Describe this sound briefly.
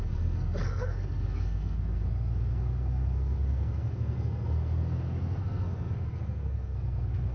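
Heavy truck's diesel engine running under way, with its steady low drone and road noise heard from inside the cab.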